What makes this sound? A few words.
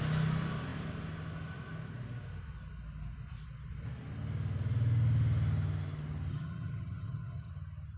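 vehicle engine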